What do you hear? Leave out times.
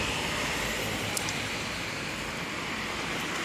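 Motor traffic on a city street: a vehicle passing.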